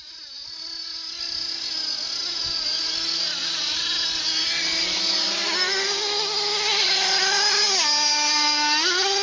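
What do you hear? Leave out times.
DJI Phantom quadcopter's motors and propellers whining steadily in flight.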